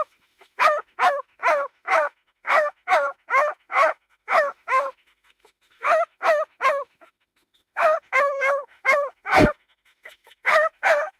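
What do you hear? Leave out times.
Mixed-breed dog barking rapidly and excitedly at an armadillo burrow, marking the quarry in the hole.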